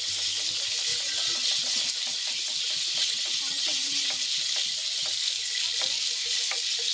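Many gourd maracas shaken together in a dense, steady rattle that keeps going without a break.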